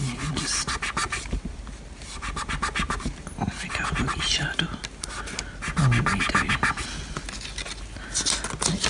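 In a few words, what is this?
paper rubbing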